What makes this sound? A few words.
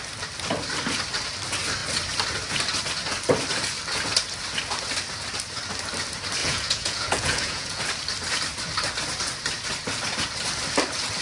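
hail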